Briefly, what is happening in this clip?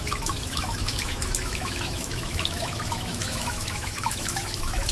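Water from a small cement tabletop fountain trickling and dripping into its basin, a steady patter of small plinks and splashes.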